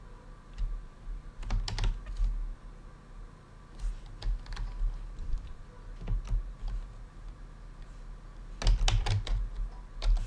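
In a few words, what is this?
computer keyboard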